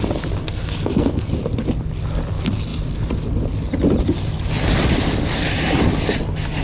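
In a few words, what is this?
wind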